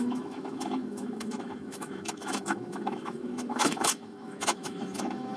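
Small metallic clicks and clinks of a hand tap wrench and tap working a threaded hole in an iron bar held in a steel vise, with one sharper clink about three and a half seconds in.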